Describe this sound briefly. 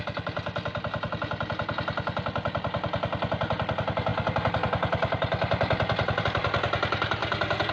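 Kuliglig hand tractor's single-cylinder diesel engine running steadily under load while plowing, with a fast, even chug.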